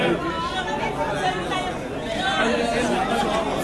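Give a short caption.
Indistinct chatter of many people talking at once.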